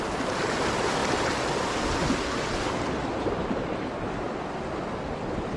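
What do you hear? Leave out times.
Small stream flowing: a steady rush of water.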